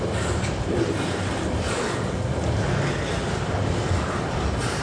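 Freight train wagons rolling past at close range: a steady rumble of wheels on the rails, with a few sharper clacks from the wheels now and then.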